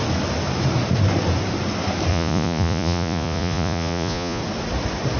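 Swimmers splashing through the water in a pool, a steady wash of splashing from their strokes and kicks.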